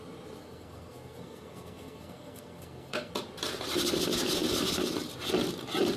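Small pieces of fuchka dough tossed and shaken in a metal bowl, starting about three seconds in, rattling and scraping against the bowl with rhythmic shakes about twice a second. They are being coated with dry flour and oil so they don't stick together.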